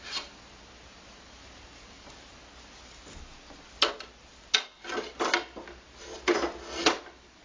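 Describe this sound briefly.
Wooden slat side rails of a child's toy wagon knocking and scraping as they are handled.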